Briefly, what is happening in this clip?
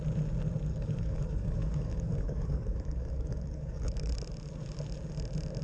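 Steady low rumble of wind buffeting and tyre vibration picked up by a camera mounted on a moving bicycle's handlebars.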